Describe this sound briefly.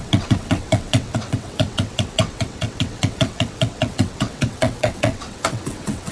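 A deerfoot stippler brush tapped rapidly against a canvas panel, stippling paint on.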